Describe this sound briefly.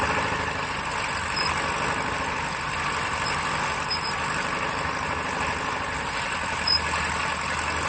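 Piper Super Cub's engine and propeller running steadily in flight, mixed with wind rushing past the outside-mounted camera.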